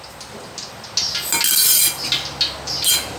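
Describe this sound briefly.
A spoon clinking and scraping against a stainless-steel bowl as minced pork is scooped out and spread onto bread slices: a run of light clinks and scrapes.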